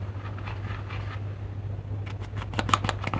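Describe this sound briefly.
Pressed powder makeup being crushed and scraped in its palette pans with the metal end of a lipstick tube.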